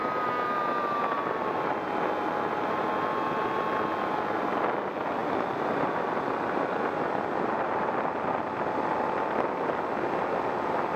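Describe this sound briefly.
Brushless electric motor and propeller of a Skywalker V6 FPV plane (910kv motor) heard from the onboard camera: a steady whine over loud rushing wind.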